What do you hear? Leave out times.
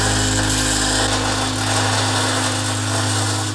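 Electric arc welding on steel plate: the arc crackles and hisses steadily.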